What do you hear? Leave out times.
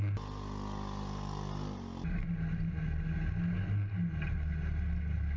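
Utility vehicle's engine running steadily as it drives over muddy ground.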